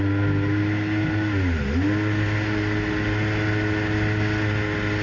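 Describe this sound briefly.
Yamaha Wave Venture 1100 jet ski's freshly rebuilt three-cylinder two-stroke engine revving up and down as the throttle is worked.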